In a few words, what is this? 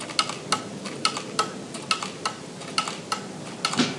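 wall clock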